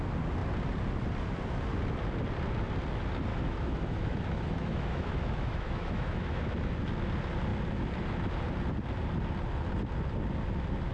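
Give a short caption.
Steady wind rush and road noise from a moving motorbike, a loud, even rumble heaviest in the low end, with no let-up.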